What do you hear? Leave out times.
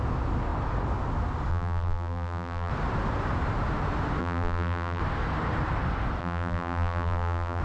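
Car driving along a city road: steady low rumble of tyres and engine with road hiss.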